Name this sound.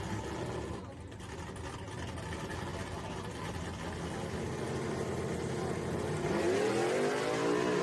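truck engine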